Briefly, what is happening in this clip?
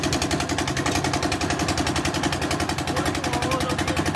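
Engine of a portable drum concrete mixer running steadily with a fast, even chugging beat while the drum turns.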